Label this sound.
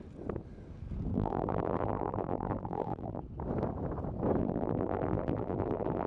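wind noise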